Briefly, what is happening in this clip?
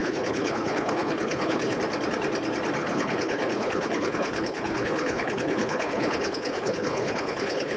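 Drill press motor running steadily with its bit drilling into steel, a continuous mechanical whine that holds a few steady pitches.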